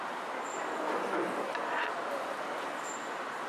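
Busy outdoor café ambience: a steady wash of traffic noise and distant chatter, with a few light clicks and faint high chirps.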